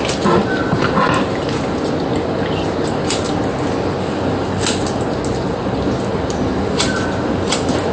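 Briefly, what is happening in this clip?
Wet, soft squelching as skin is pulled off raw chicken breast.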